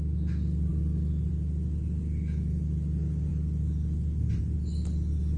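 A steady low hum, with a few faint soft taps.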